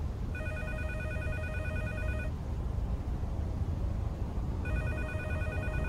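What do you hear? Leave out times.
Telephone ringing faintly.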